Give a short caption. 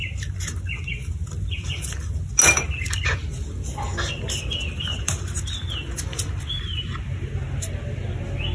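Small handling noises as nitrile-gloved fingers and a plastic pick tool work the protective film off small laser-cut kit parts: light squeaks and faint clicks throughout.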